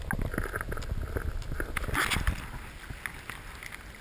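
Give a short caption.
Muffled churning and sloshing of river water around a submerged action-camera housing, with a dense low rumble, small crackles and a few sharper knocks.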